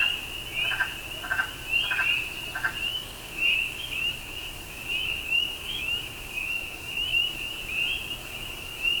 Sring Peepers, Tree Frogs and Loons recorded at 3:30 am on balcony of the inn at Warbler's Roost. Sounds recorded approximately 500 feet from Commanda Creak and 1000 feet from Deer Lake. Sound recording made during the Reveil broadcast of dawn chorus soundscapes for 2020. Recorded with pair of DPA 4060 microphones in a boundary configuration.
Commanda, ON, Canada, 2 May 2020, 03:30